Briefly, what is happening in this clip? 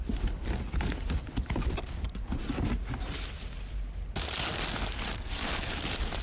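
Rummaging through cardboard boxes.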